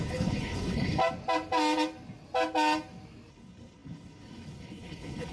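Vehicle horn honking four times in quick succession, in two pairs of short blasts.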